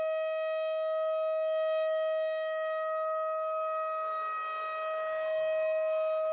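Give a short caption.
Federal Signal 2001-DC rotating siren sounding a steady alert tone, its loudness swelling and dipping gently as the horn turns. The pitch sits very low, which the recordist puts down to the 0°F cold.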